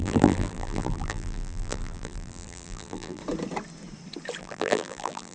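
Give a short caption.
A burst of rustling, knocking handling noise in a small metal boat.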